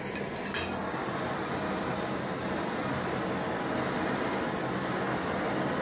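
A single sharp click about half a second in, then a MAP gas torch flame burning with a steady hiss as it preheats thin steel plate to burn off condensation.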